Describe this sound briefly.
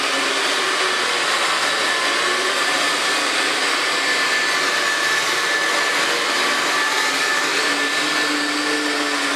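Electric carpet-cleaning machine motor running steadily, a loud even rush of air with a constant high whine over it.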